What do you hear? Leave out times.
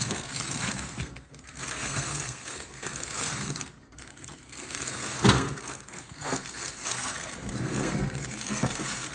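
Clear plastic bag around a new food dehydrator crinkling and rustling as it is handled and pulled off, in uneven swells of scrunching.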